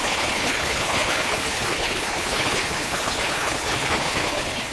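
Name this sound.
running water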